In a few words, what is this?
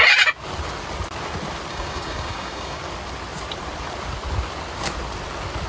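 macaw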